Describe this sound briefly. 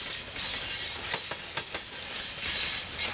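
Loaded covered hopper cars of a grain train rolling past: a steady rumble of steel wheels on rail, with irregular clicks and clacks over the rail joints and repeated brief high-pitched wheel squeals.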